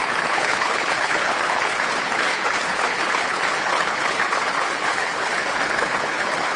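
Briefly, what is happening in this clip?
Concert audience applauding.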